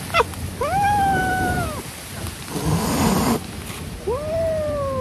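Cat meowing: two long, drawn-out meows a few seconds apart, the second sliding slowly down in pitch.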